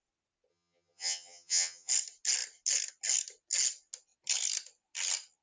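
A ratcheting screwdriver clicking in short rasping bursts, two to three a second, starting just over half a second in, as it backs out a Phillips screw.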